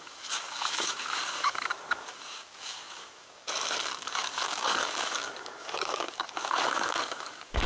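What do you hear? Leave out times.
Plastic bag crinkling as it is handled at a backpack.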